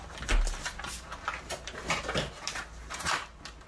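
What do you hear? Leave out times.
Clear plastic toy packaging being handled, crinkling and rustling in irregular crackles with a few light knocks of small parts.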